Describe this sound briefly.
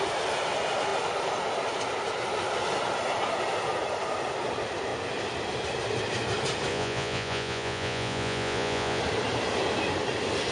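Freight train of tank wagons and open box wagons rolling past close by.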